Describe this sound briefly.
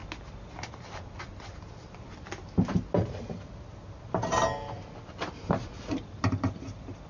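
Small clicks, taps and rustles of a circuit board and soldering tools being handled on a wooden workbench.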